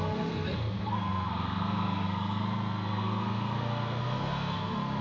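Kawasaki Teryx KRX4 1000 side-by-side's 999 cc parallel-twin engine running steadily on a trail. Its pitch shifts about a second in.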